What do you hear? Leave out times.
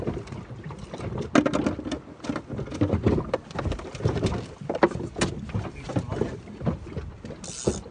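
Irregular knocks, clicks and thumps on an inflatable boat as a freshly caught kahawai and the fishing rod are handled aboard.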